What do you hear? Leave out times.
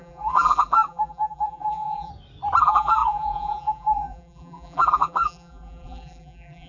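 Zebra dove (perkutut) singing steadily.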